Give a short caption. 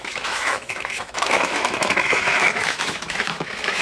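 Paper pizza liner crinkling and rustling, with the cardboard pizza box scraping and flexing, as a pizza is slid out of the box and the box is pulled away.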